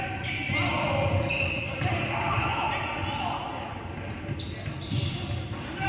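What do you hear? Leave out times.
Live basketball play on a hardwood gym court: the ball bouncing, sneakers squeaking, and players' indistinct shouts carrying through the hall.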